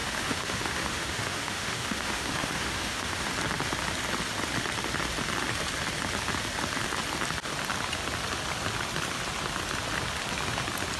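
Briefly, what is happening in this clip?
Steady monsoon rain falling on a puddle of standing water and on wet grass, a dense, even patter of drops.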